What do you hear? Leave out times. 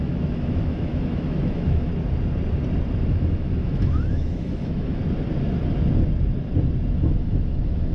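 Steady low rumble of taxiing heard inside a Boeing 737's flight deck after landing.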